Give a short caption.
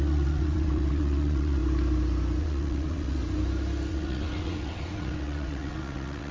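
Volkswagen Polo GTI's 2.0-litre turbocharged four-cylinder running at low revs through a newly fitted Milltek exhaust.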